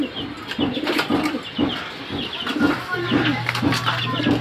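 Pigeons cooing over and over in low coos that rise and fall, with sharp crunching clicks of someone chewing raw okra.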